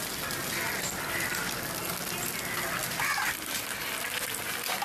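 Two eggs frying in oil in a black iron pan over a coal fire: a steady sizzle. A brief call sounds in the background about three seconds in.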